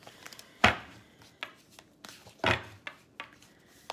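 Two sharp knocks on a tabletop, one about a second in and a louder-bodied one near three seconds, with a few lighter taps and clicks between them.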